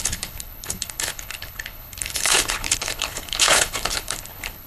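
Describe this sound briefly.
Foil trading-card pack wrapper being torn open and crinkled by hand.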